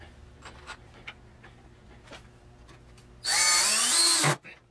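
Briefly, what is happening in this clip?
DeWalt cordless drill run in about five short bursts, drilling into a pine mounting block.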